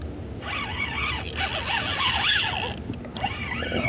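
New Ryobi spinning reel cranked quickly, its gears and rotor whirring with a rising and falling pitch as line comes in on a hooked garfish. A louder rushing hiss rises from about one and a half seconds in and fades near three seconds.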